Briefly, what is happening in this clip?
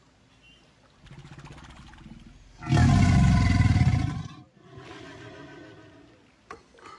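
A large crocodilian growling with its throat swelling.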